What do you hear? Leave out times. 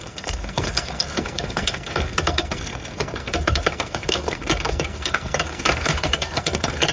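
Slow-moving lava front crackling and clinking: a dense, irregular run of small clicks and ticks as its crust cracks and glowing chunks shift and tumble.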